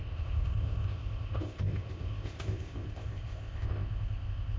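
Vehicle engine running steadily at low revs, with a couple of sharp knocks about two seconds in.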